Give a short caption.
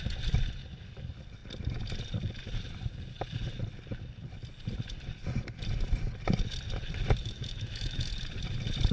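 Mountain bike riding fast down a dirt trail, heard from a camera on the rider or bike: a steady rumble of tyres and wind on the microphone, broken by frequent clattering knocks as the bike hits bumps and lands jumps.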